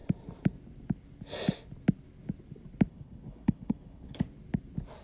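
Stylus tip tapping and clicking on a tablet's glass screen during handwriting: a rapid, irregular run of sharp little clicks. A short hiss comes about one and a half seconds in.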